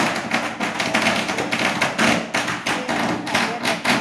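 A stylus tapping and scratching quickly on a tablet's touchscreen while handwriting, a dense run of small knocks and scrapes close to the microphone.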